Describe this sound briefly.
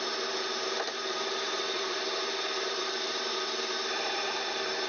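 Metal lathe running steadily while turning a steel bushing, a steady machine whine with the sound of the cutting tool on the steel.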